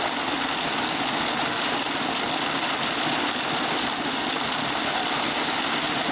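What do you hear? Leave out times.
Small waterfall on a forest stream pouring down a rock face and splashing onto the stones below.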